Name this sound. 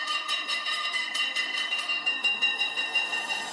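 crossing bell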